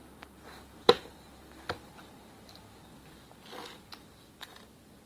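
A few sharp taps and knocks from a baby's hands patting and grabbing at a wooden table top among scattered cereal pieces, the loudest one about a second in and a second about a second later, then lighter clicks and a brief rustle.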